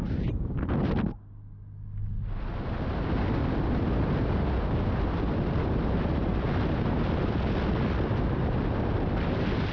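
Heavy wind noise on the microphone of a camera held out of a moving car's window at motorway speed, mixed with road and car noise. About one and a half seconds in it drops for about a second to a quieter low, steady hum, then the wind noise builds back up and holds.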